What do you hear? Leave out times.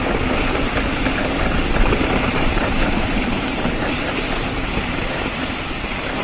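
Electric mountain bike rolling over a loose, sandy dirt road.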